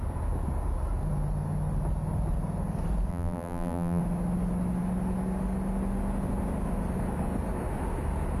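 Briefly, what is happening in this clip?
Mercedes-Benz 560SL's 5.6-litre V8 running at road speed, with tyre and wind noise, heard from inside the car. The engine note rises and falls a few times.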